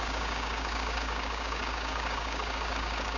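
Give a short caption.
Hino J08E turbocharged straight-six diesel engine idling steadily.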